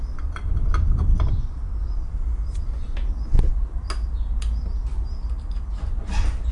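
Light clicks and taps of a Suzuki GS500 carburettor body being handled and turned over on a workbench, with a sharper knock about three and a half seconds in and a rustle near the end.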